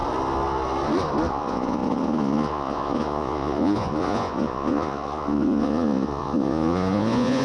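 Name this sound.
dirt bike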